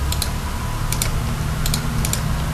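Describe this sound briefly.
Light, irregular clicks of a computer keyboard and mouse, about half a dozen sharp ticks over a low steady hum.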